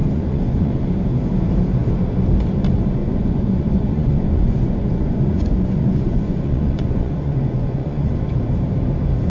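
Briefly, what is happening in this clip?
Steady engine and tyre rumble of a car driving along a paved road at moderate speed.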